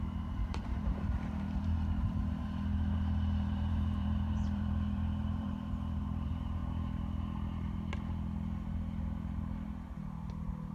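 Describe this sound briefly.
An engine running steadily with a low hum.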